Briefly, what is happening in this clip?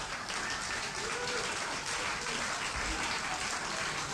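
Theatre audience applauding after a punchline.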